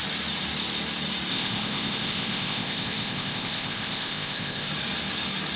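Pneumatic rock drill running loud and steady, its drill steel boring a hole into the tunnel's rock face.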